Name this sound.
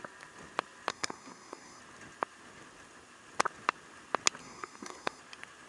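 rain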